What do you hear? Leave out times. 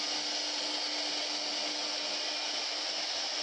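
3-axis CNC router spindle running steadily as it carves wood, a constant motor hum under the cutting noise.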